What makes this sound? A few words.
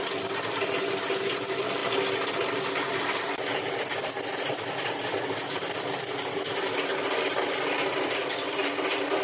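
machine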